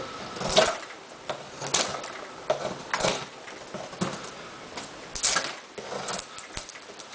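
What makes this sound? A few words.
knife carving wood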